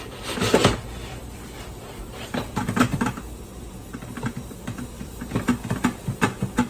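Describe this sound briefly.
A lidded pan being shaken and slid across a glass-top electric stove.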